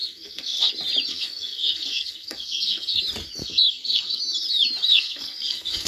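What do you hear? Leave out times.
A flock of young chicks, a few weeks old, peeping continuously: many short, high, falling peeps overlapping.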